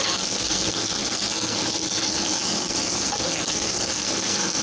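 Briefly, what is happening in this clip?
Whole masala-marinated fish sizzling in a little oil on a nonstick grill pan, a steady hiss, with a few sharp clicks and scrapes of a metal slotted spatula as the fish is turned.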